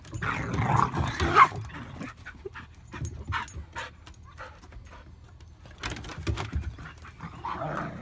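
A Belgian Malinois and a Miniature Pinscher play-fighting: short yips and barks, loudest about a second in, with clicking scuffles in between.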